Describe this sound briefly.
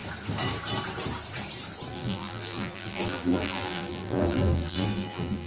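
Tap water running into a kitchen sink while dishes are washed.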